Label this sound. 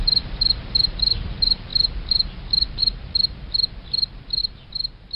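chirping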